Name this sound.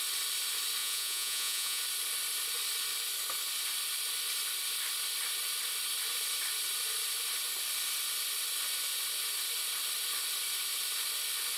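hot air gun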